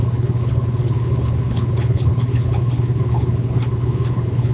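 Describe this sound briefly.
Semogue shaving brush working Williams soap lather into the beard, a soft steady scratchy rustle, over a steady low hum.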